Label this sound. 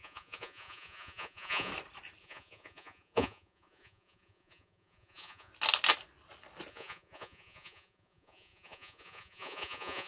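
packaging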